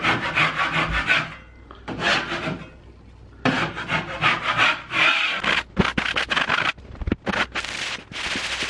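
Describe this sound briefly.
Steel taping knife scraped in repeated strokes across a ceiling to cut down the ridges in a dried coat of drywall joint compound.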